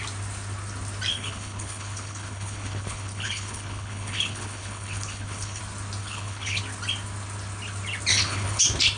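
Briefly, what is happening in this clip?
Water from a shower spraying with a steady hiss while budgerigars chirp briefly and often.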